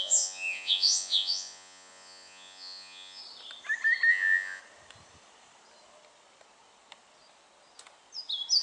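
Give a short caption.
Male European pied flycatcher singing.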